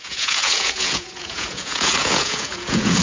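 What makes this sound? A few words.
plastic wrap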